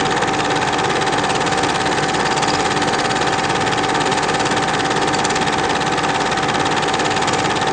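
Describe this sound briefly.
Film projector running: a steady mechanical whirr with a fast, even clatter and a constant whine.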